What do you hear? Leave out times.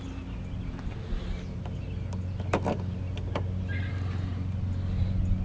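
A 150cc scooter's small single-cylinder engine idling steadily.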